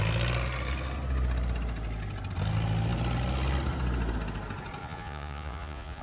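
Modified John Deere tractor's diesel engine running under load as it turns in tight circles; it revs up at the start and again about two and a half seconds in, then eases off.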